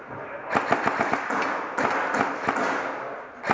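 Airsoft gunfire: a flurry of sharp, irregular snapping shots and BB hits that starts about half a second in, with a couple more loud cracks near the end.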